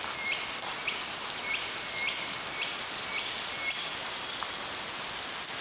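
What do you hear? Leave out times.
Bush ambience: a steady high-pitched drone of insects.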